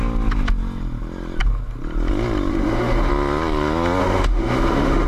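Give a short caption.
SSR 150 pit bike's single-cylinder four-stroke engine, heard from a helmet camera, revving up and dropping back again and again as it is ridden on a dirt track, with clattering over the top.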